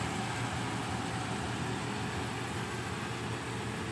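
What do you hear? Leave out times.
Large floor-standing band saw switched on.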